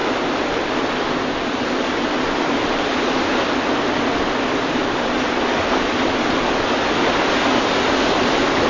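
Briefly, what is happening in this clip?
Whitewater rapids on a river running at about 2,000–3,500 cfs: a steady, loud rush of churning water.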